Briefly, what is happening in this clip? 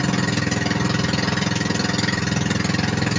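A bangka outrigger boat's engine running steadily while under way, a constant low drone, with a hiss of wind and water over it.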